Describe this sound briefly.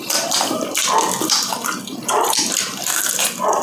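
Close-miked eating of fried chicken by hand: wet chewing, lip-smacking and crunching of the breaded skin, in many small irregular clicks and crackles.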